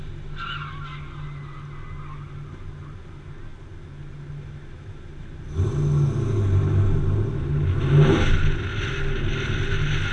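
Pontiac Trans Am's LT1 5.7-litre V8, breathing through long-tube headers and an aftermarket exhaust, runs quietly at first. About five and a half seconds in it is suddenly revved hard as the car pulls away, with tyre squeal as it starts to slide; the loudest moment comes about two and a half seconds later.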